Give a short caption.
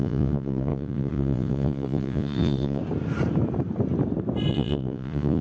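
Steady road-vehicle rumble.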